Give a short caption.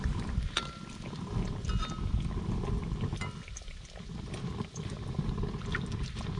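Fish pieces frying in a pan of hot oil, with a metal spoon clinking against the pan several times as the pieces are turned and lifted out.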